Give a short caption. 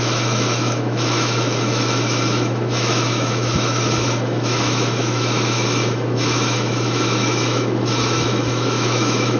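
1984 Casablanca Panama ceiling fan running steadily at speed: a constant low motor hum under an even rush of air from the spinning blades.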